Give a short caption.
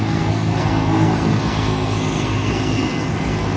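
Steady drone of motor-vehicle engines running at low revs.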